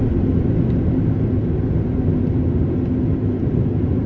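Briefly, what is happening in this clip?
Steady low rumble of a car's engine and road noise heard from inside the cabin, with a faint steady hum.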